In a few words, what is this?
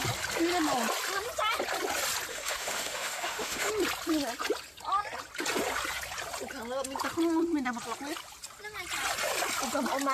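water splashing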